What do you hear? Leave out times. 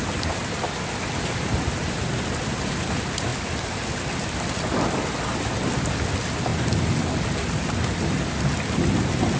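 Heavy rain falling steadily, with low rumbles of thunder rolling in and out.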